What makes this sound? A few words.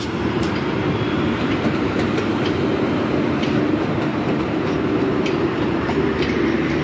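passenger train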